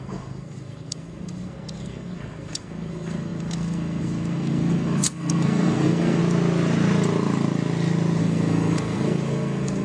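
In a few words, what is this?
engine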